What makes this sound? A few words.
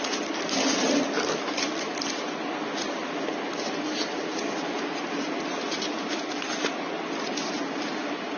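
plastic wrap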